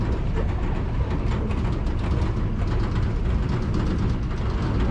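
Steady rumble of a motor vehicle driving, engine and road noise heard from on board, with light rattling and knocks from the rough track.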